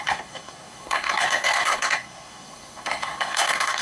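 Clockwork motor of a tin toy gramophone being wound by hand: bursts of quick metallic ratchet clicks, each about a second long, with short pauses between strokes.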